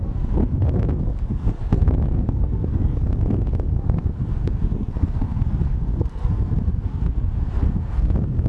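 Wind noise on the microphone of a camera carried on a moving road bike: a loud, continuous low rumble with frequent irregular buffeting pops.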